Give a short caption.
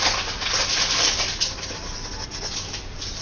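Soft rustling and many small irregular clicks from hands handling cross-stitch materials close to the microphone, over a faint steady low hum.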